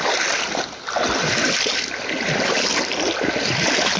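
Water splashing and sloshing around legs wading through a shallow river, with a louder splash a little under two seconds in.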